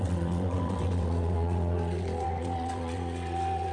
vir2Ual3 - Vir2Ual testosterone filled bodies playing with bass
OH, USA